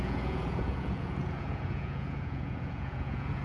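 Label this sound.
school bus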